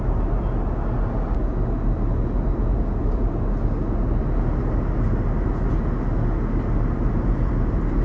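Steady airliner cabin noise in cruise: a constant rushing hum of air and engines, deepest tones strongest.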